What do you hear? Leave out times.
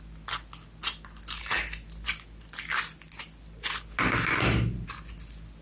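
Pink slime being squeezed, stretched and kneaded by hand: irregular sticky crackles, pops and squelches that come in bunches with short gaps.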